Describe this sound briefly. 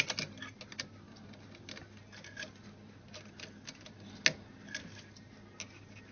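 Scattered small metallic clicks and taps of needle-nose pliers working the rocker-arm adjuster screw of a 125 cc ATV engine, turning it down onto a feeler gauge to set the valve clearance.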